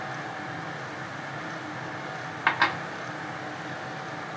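Two quick clinks of a glass knocking against a jar about two and a half seconds in, over a steady background hum, as a glass of yogurt is emptied in for a smoothie.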